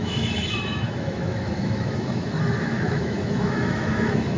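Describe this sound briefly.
Steady low background rumble of outdoor noise.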